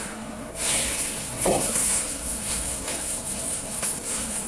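Whiteboard duster rubbing across a whiteboard to wipe off marker writing, a faint uneven hiss of strokes. A single light knock comes about one and a half seconds in.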